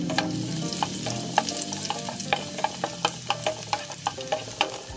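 Garlic sautéing in hot oil in a pan: a steady sizzle while a utensil stirs it, with sharp clicks and scrapes against the pan that come quickly, about four a second, in the second half.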